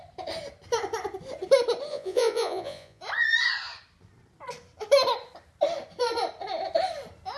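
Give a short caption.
A small child laughing in repeated high-pitched bursts.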